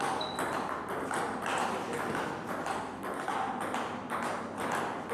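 Table tennis rally: the ball clicking off the bats and the table in quick succession, one bat faced with Sauer & Troeger Schmerz OX long-pimple rubber. Hits from a neighbouring table mix in.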